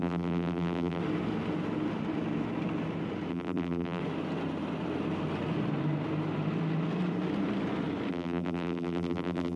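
A custom off-road go-kart's small engine runs steadily as the kart drives slowly over grass and dirt, its pitch wavering a little.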